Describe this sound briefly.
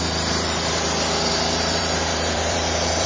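Wood-Mizer LT40 band sawmill running under load, its engine holding a steady note while the band blade cuts through an eastern red cedar log with a steady high hiss.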